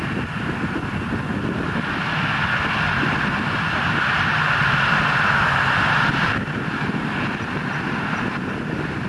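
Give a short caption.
Douglas DC-6's four Pratt & Whitney R-2800 radial piston engines running at low power, propellers turning, as the airliner taxis. A steady drone.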